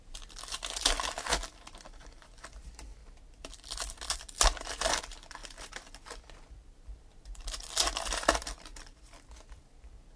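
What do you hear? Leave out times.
Foil trading-card packs being torn open and crinkled by hand.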